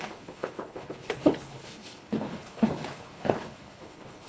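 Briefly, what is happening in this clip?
A cardboard graphics card box being handled and opened: scattered knocks and clicks.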